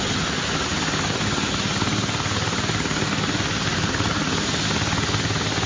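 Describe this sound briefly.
MBB/Kawasaki BK 117 twin-turbine helicopter running on the ground with its rotors turning: a steady high turbine whine over the rotor noise.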